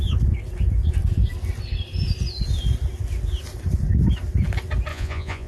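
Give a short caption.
A flock of miniature chickens clucking and calling softly, with short scratchy sounds in between.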